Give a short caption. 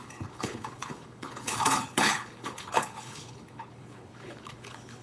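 Stainless steel dog bowls clanking as they are handled and set down, several separate knocks, some with a short metallic ring.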